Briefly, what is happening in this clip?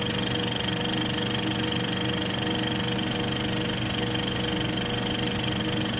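A steady instrumental drone: several held tones over a hiss, unchanging throughout.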